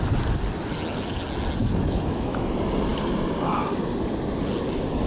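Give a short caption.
A spinning reel whirring in several short, high metallic bursts as a hooked channel catfish is played and reeled in. Underneath runs the steady rush of a small waterfall.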